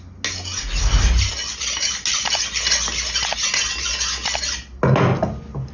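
Steel knife blade drawn along a honing steel: a long metallic scrape with a faint ring, then two shorter swipes near the end.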